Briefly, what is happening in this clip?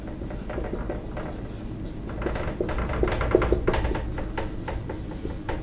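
Marker pen writing on a whiteboard.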